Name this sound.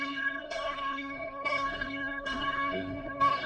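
church bell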